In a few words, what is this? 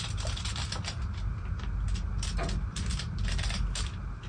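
vegetable peeler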